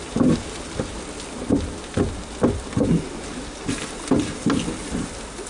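A spatula knocking and scraping against a frying pan as corned beef hash is stirred and turned, with several irregular knocks spaced unevenly. A steady frying hiss runs underneath.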